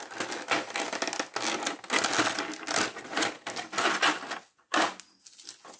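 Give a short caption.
Clear plastic blister trays crackling and clicking as they are handled and pried apart.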